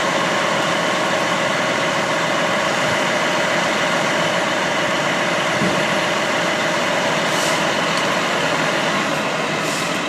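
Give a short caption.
Fire engine running steadily at idle in the station bay.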